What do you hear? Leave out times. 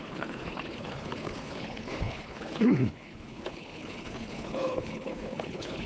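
Mountain bike descending a dirt trail.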